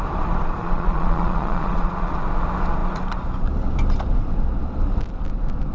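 Car driving along a road: a steady low engine hum under road and wind noise.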